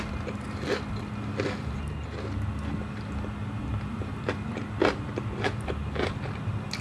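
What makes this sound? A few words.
eating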